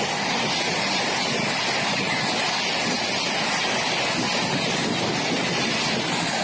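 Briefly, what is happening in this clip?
Coaches of the Sealdah Rajdhani Express passing at speed, a loud steady rush of wheels on rail and moving air.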